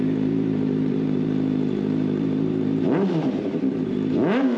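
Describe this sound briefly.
Kawasaki ZX-4RR's 399 cc inline-four idling through a short aftermarket slip-on muffler with a mesh end cap.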